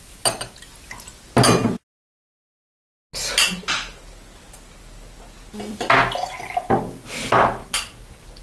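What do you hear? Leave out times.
Glass tumblers clinking and knocking on a tabletop while liquid is poured into them from a glass bottle: a handful of sharp clinks and knocks.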